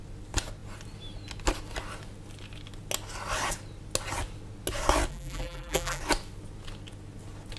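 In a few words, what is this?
vegetable peeler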